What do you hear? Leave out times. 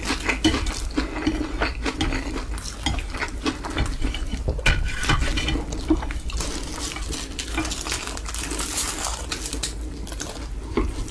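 Close-miked eating sounds: Indomie Mi Goreng fried instant noodles wrapped in roasted seaweed sheets being bitten and chewed, a dense run of wet mouth clicks and crackles, with an occasional click of wooden chopsticks.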